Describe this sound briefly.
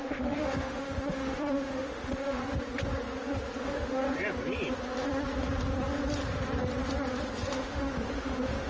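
A swarm of Africanized honey bees (killer bees) buzzing steadily around their hive in an irrigation pipe, a loud, even hum. Now and then a single bee whines past close by, its pitch sliding up and down.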